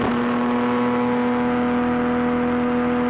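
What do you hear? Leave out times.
BMW E30 engine.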